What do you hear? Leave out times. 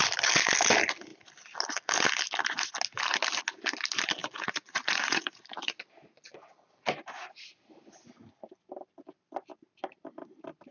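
Cardboard trading-card box being opened.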